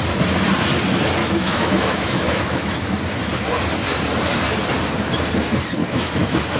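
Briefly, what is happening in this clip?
Covered hopper cars of a freight grain train rolling past: a steady rumble of steel wheels on rail with clickety-clack over the rail joints.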